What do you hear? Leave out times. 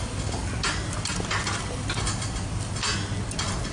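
Skewered prawns sizzling faintly over a charcoal fire on a wire grill rack, with a few sharp clicks of the metal skewers against the rack as they are moved and turned. A steady low hum runs underneath.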